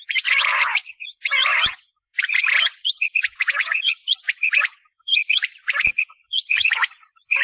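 Quail (batair) calls played as a hunting lure call: clusters of rapid, sharp, repeated chirping notes, each burst under a second long, with short gaps between.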